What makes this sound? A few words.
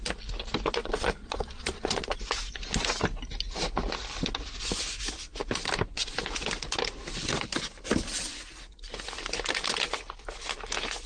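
snack packaging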